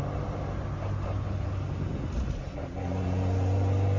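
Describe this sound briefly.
1990 Honda Civic EF hatchback's engine and Yonaka exhaust, heard from inside the cabin while driving: a steady low drone.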